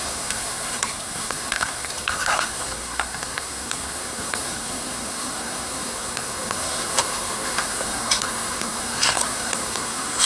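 A kitten chewing and crunching catfish: irregular sharp clicks and crunches, a dozen or so, with a few short wet smacking sounds between them.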